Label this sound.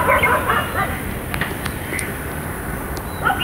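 bird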